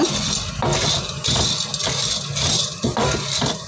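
Chana dal (split chickpeas) being roasted and stirred on a flat griddle: a steady sizzle with the grains scraping over the pan, and a few sharp knocks of the stirring tool against the pan.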